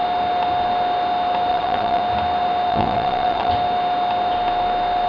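A few faint, spaced-out clicks of a laptop's touchpad buttons over a steady high-pitched whine and hiss.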